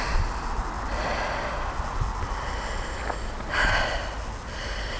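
A walker's breathing close to the microphone, out of breath from climbing a hill, with one louder breath about three and a half seconds in.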